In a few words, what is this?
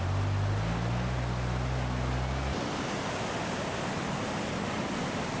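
rushing water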